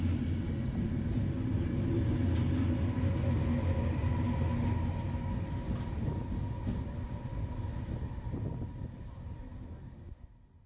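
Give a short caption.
Intercity passenger train rolling along a station platform, a steady rumble of coaches and wheels on the rails with some clickety-clack.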